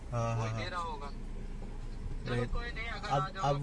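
Men's voices in a phone conversation inside a car cabin, with a short pause in the middle, over a steady low hum from the car.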